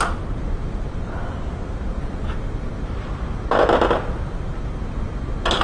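Hand tools clattering on a metal-topped workbench: a single tick just after the start, a quick rattle of several knocks about two-thirds through, and another short rattle near the end, over a steady low hum.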